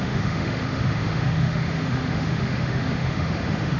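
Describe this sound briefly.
Steady low mechanical hum of a large store's air-handling and refrigeration machinery, with faint steady higher tones over it and no change throughout.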